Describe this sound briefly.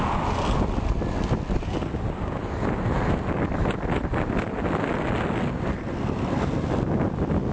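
Wind rushing over the microphone of a camera carried on a moving bicycle.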